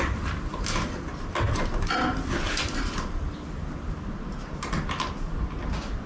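Light clicks and handling noises of hands pushing wire connectors onto the level-sensor terminals on a black-water holding tank, a few sharper clicks about one and a half to two and a half seconds in.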